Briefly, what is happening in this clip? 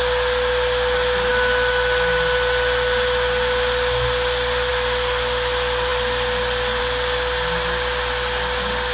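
MillRight Carve King 2 CNC router's spindle running with a steady high whine as its V-bit carves shallow grooves in MDF.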